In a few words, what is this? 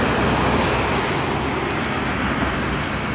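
engine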